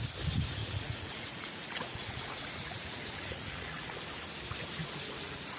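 Steady high-pitched insect drone over the low slosh of water around legs wading waist-deep, with a few sharp clicks: one at the start, one about two seconds in, one near the end.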